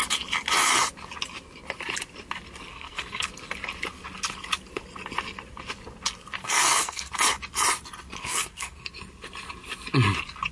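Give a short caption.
Pho noodles slurped and chewed close to the microphone: loud slurps come in three spells.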